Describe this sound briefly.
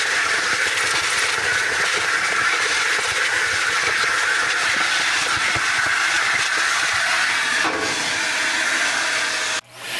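Shark upright vacuum cleaner running steadily, its crevice tool sucking lint out of the cavity below a dryer's lint-trap opening.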